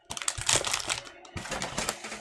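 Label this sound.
card packs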